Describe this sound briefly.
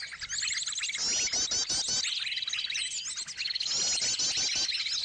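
Bird-lure recording of many small birds calling at once: a dense, noisy mix of chirps and twitters. Over it runs a steady high whistle.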